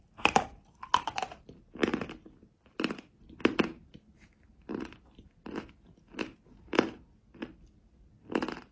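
A person chewing a mouthful of crunchy eating chalk mixed with paste, in steady crunchy chews a little more than one a second.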